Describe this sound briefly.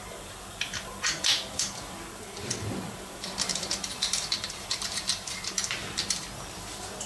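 Small clicks and taps of a fiber-optic patch cord connector being handled and fitted into the port of a handheld optical power meter, scattered through.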